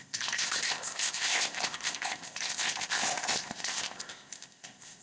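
Foil wrapper of a Topps Chrome Update baseball card pack being torn open and crinkled: a run of sharp crackling rustles that thins out and stops about four and a half seconds in.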